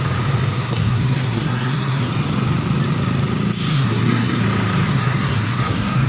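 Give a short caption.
Road traffic of trucks and cars passing slowly on a wet road.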